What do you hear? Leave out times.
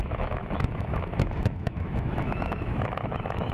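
Aerial firework shells bursting: a rapid, continuous string of bangs and crackles over a dense low rumble.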